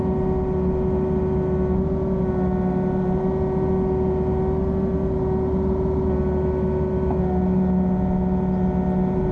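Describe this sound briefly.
Excavator's diesel engine and hydraulics running steadily, heard from inside the cab as the tilt-rotator grapple is worked.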